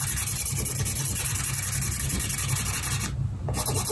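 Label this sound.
marker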